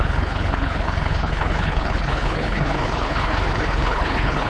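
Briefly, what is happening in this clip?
Tractor engine running steadily with a low, even hum.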